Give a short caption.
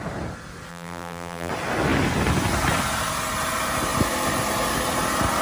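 Motorboat running at speed: the engine's steady drone under rushing water and wind buffeting the microphone.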